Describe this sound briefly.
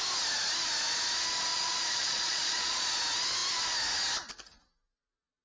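Brushless motors and propellers of a Geprc Cinelog whoop FPV drone whining steadily in flight.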